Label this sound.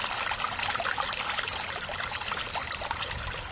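cricket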